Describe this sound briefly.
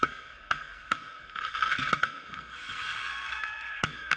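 Fireworks going off.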